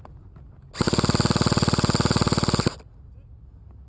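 Airsoft gun firing one full-auto burst of about two seconds, at roughly twenty shots a second. It starts about a second in and cuts off sharply.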